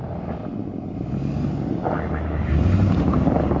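SUV engine running at low speed as it reverses a utility trailer, a low rumble that grows louder through the second half.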